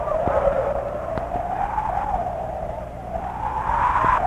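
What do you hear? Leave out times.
Sled dogs howling.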